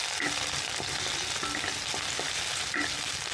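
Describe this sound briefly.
Chopped onion sizzling in hot ghee in a kadhai, being softened until just translucent rather than browned.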